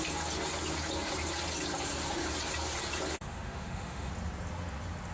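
Water rushing steadily into a 40-gallon solar water heater tank as it fills. About three and a half seconds in, the rush drops abruptly to a quieter level.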